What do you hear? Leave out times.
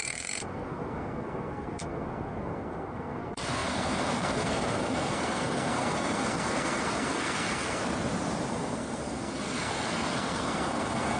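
Line pulled off a conventional reel by hand in four strokes.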